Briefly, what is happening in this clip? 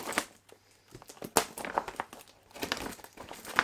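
A gift bag and its wrapping crinkling and rustling as it is handled and cut open with scissors, with scattered sharp snips and clicks.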